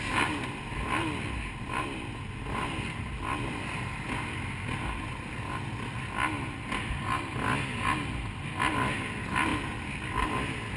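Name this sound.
motocross bike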